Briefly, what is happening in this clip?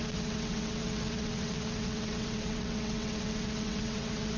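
Steady electrical hum with a faint high whistle over hiss, unchanging throughout, with no other sound.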